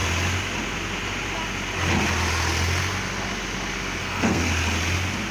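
Farm tractor's diesel engine running and revving up three times, about two seconds apart, while its hydraulic tipping trailer is raised to dump a load of sand. A steady rushing hiss of sand sliding off the trailer bed runs underneath.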